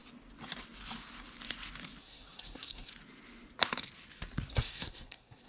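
Paper leaflets rustling and crinkling as they are handled and lifted out of a cardboard box, with a cluster of louder rustles and knocks in the second half.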